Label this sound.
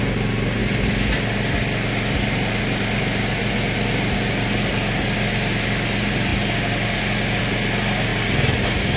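pressure washer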